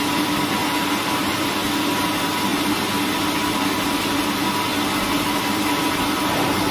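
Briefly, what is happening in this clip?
Band sawmill blade ripping lengthwise through a squared timber: a steady machine whine with the hiss of sawing.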